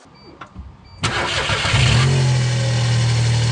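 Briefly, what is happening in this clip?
A few faint clicks and knocks.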